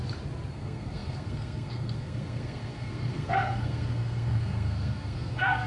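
A small dog yapping, two short yaps a couple of seconds apart, over a steady low hum.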